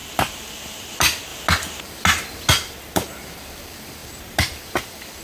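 A series of sharp knocks, about ten strikes in uneven groups of two or three, each one short and crisp, from hands-on work building a camp fire table.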